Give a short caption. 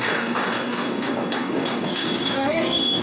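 Handbells being rung: a series of short sharp strikes.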